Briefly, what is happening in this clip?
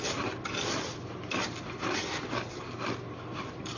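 Powdery white ice being bitten and chewed close to the microphone.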